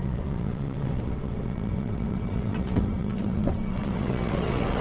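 Rollback tow truck's engine running steadily with a constant low hum, with a few light clicks.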